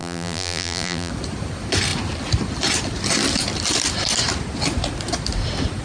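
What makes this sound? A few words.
plastic bag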